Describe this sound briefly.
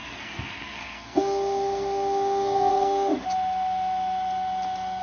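Prusa i3 MK2S 3D printer's stepper motors whining as the axes move during its calibration routine.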